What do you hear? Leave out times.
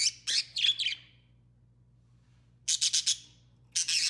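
Budgerigars chirping and warbling.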